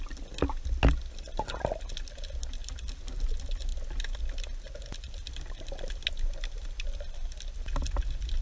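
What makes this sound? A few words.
water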